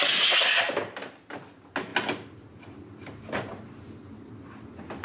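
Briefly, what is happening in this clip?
Compressed-air blow gun hissing loudly as it blasts built-up debris off a VW VR6 valve cover and blows oil out of the spark plug tubes.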